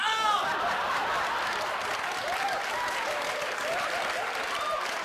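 A short shout at the start, then a live audience applauding steadily.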